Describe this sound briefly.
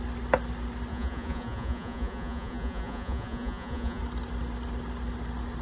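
Steady low hum with a constant tone.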